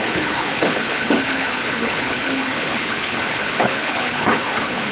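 Steady hissing outdoor forest ambience with a faint, steady high tone running through it, broken by a few soft knocks and one sharp click about four and a half seconds in.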